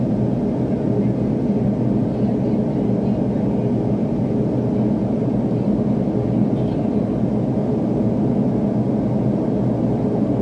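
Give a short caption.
Cabin noise inside an MD-80 airliner climbing after takeoff: a steady, unbroken drone of its rear-mounted Pratt & Whitney JT8D turbofans and rushing air, with a few low steady hums in it.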